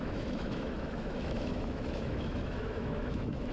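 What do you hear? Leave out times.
Mountain bike rolling fast down a dirt singletrack: a steady rush of tyre noise and wind on the camera microphone, with small rattles from the bike over the bumps.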